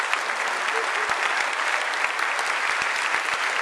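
Congregation applauding: dense, steady clapping from a large crowd.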